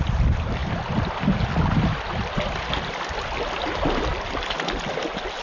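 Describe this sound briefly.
Shallow trout stream running over gravel.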